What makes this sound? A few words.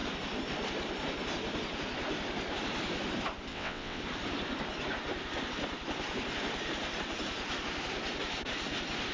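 freight train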